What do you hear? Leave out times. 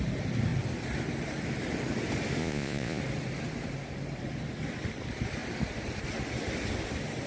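Waves breaking on a beach.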